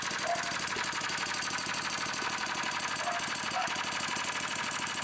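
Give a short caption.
Small 3 hp four-stroke single-cylinder engine on a motorized bicycle, running steadily with a rapid, even firing beat.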